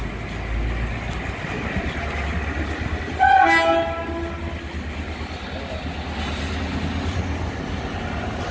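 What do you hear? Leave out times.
Passenger train running, heard from a coach window: a steady low rumble of wheels on the rails.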